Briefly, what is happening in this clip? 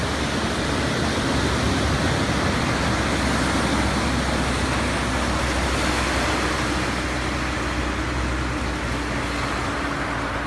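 Surf washing on a gravel beach.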